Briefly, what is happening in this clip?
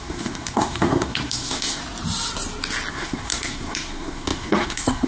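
Square of origami paper being folded and creased by hand: faint rustling with scattered short, crisp crackles as the folds are pressed flat against a table.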